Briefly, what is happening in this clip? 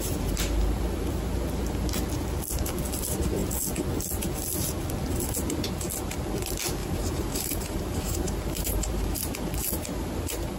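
A mandarin being peeled by hand: faint tearing of the peel with small, sharp, irregular clicks.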